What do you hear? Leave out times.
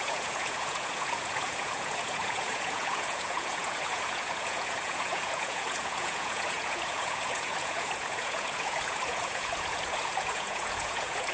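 Shallow stream running over a bed of rounded stones: a steady rush of flowing water.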